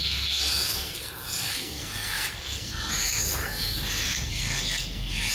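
Cockatiel chick giving repeated short, raspy, hissing food-begging calls while being hand-fed formula from a syringe.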